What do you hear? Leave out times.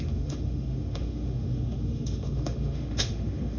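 Boiled crawfish being peeled by hand and eaten.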